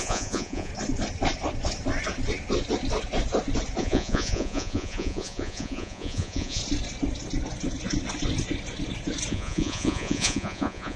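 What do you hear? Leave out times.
LMS Jubilee-class steam locomotive Bahamas working hard under load.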